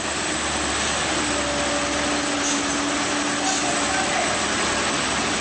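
Steady rumble of heavy vehicle engine noise with a low hum, and a faint whine held for a few seconds in the middle.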